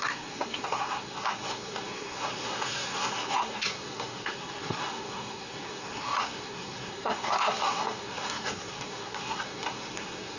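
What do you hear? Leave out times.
A small hobby tool picking and prying at a glued plastic model kit part: irregular light clicks, a few sharper snaps and short scrapes of the blade against the plastic as the part is worked loose.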